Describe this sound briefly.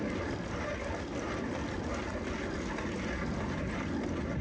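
Steady rolling noise of a bicycle being ridden on asphalt, with a few sharp clicks from the bike.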